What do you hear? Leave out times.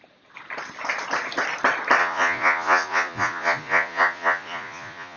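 Applause.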